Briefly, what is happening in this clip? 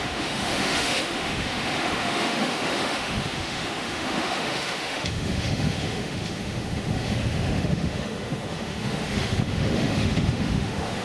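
Sea rushing past the hull of a sailing yacht under way, with wind buffeting the microphone.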